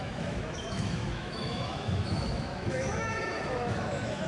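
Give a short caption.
Live basketball play in a large echoing gym: a basketball bouncing on the hardwood court, many short high-pitched sneaker squeaks, and indistinct shouts from players and onlookers.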